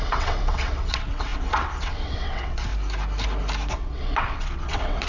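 Chef's knife chopping a red chili pepper on a bamboo cutting board: irregular knocks of the blade on the wood, with the sharpest knock about four seconds in.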